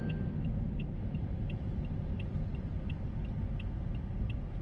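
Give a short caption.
Car cabin rumble while waiting at a junction.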